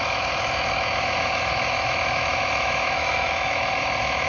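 Portable 12-volt tyre inflator's piston compressor running steadily, pumping air into a car tyre toward its preset pressure of 280, at which it will cut out by itself.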